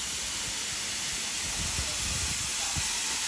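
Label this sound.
steam locomotive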